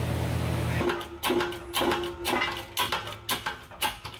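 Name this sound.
welder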